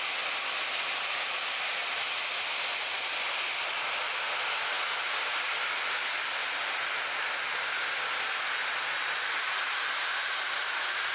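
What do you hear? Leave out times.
Airbus A350's Rolls-Royce Trent XWB turbofans running at taxi power, a steady jet rush and whine.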